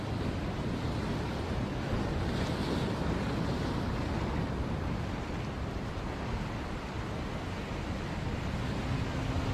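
Ocean surf washing and breaking over a rock platform as a steady rush, with wind rumbling on the microphone.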